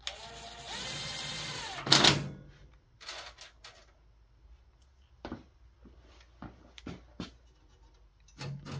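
A cordless drill/driver whirs for about two seconds, driving a screw into a metal rack rail. A loud clack follows just after, then a few lighter metallic clicks.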